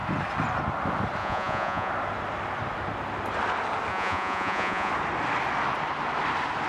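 Steady rush of fast freeway traffic, cars passing one after another, swelling about three and a half seconds in as a vehicle goes by.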